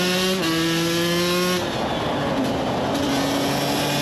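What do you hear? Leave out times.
Small two-stroke motorcycle engine under way.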